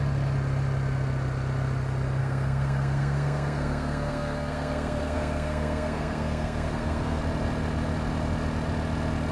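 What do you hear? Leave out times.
K-Lion Commander 200 ATV engine running steadily while riding at road speed.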